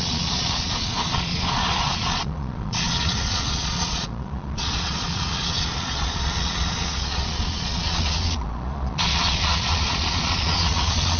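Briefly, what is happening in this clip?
Aerosol can spraying onto a truck's bare front wheel hub in long hissing blasts, broken by about six short pauses, over a steady low hum.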